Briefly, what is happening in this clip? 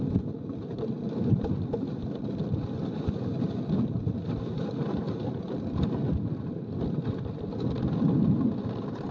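Wind noise on the microphone of a payload camera descending under parachute.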